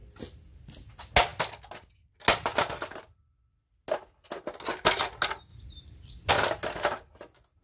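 Irregular bursts of clattering and knocking, hard objects handled and struck against each other, with a brief dead gap about midway.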